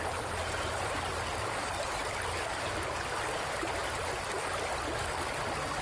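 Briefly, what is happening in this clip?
River water running over a shallow cobble riffle: a steady rushing and trickling. Beneath it is a low rumble that swells and fades.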